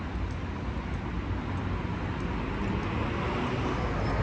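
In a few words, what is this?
road traffic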